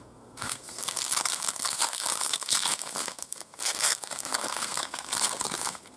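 Plastic foil wrapper of a 2020 Donruss football card pack crinkling and tearing as it is pulled open by hand. A dense crackle starts about half a second in and stops about six seconds in.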